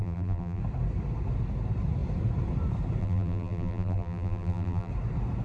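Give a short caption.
Steady road and engine noise inside a car's cabin while driving at highway speed, heavy in the low end.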